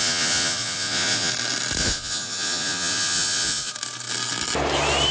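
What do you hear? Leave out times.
A steady hum with a few pitched tones.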